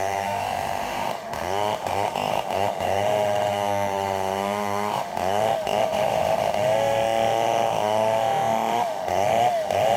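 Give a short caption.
Two-stroke chainsaw engine running unevenly.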